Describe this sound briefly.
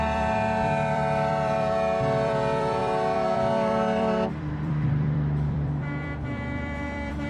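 Semi-truck air horns sounding in two long blasts, each a chord of steady tones.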